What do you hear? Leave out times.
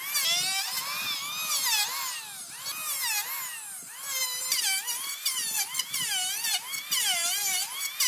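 Electric hand planer cutting wood, its motor whining high with the pitch repeatedly dipping and recovering as the blade takes load on each stroke.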